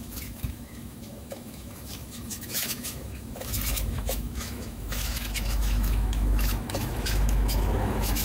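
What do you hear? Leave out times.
Scattered small clicks and rubbing of a plastic cover being handled and pressed back onto a car radiator fan resistor housing.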